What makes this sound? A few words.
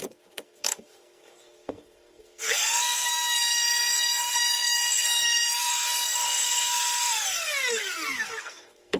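router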